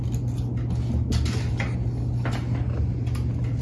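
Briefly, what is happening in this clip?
Scattered light clicks and crinkles of a cat batting and pouncing on a piece of paper across a hardwood floor, over a steady low hum.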